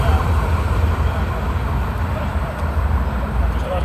Close freight train on bridge, walkers pass by, Vltavanů, Praha, Czechia - Close freight train on bridge, 4 walkers pass by